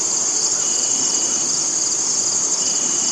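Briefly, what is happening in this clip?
Steady high-pitched chorus of crickets and other field insects.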